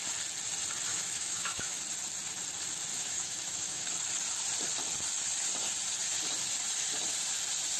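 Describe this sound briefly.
Onions, dried red chillies and curry leaves sizzling steadily in hot oil in a kadhai, with freshly added chopped tomatoes.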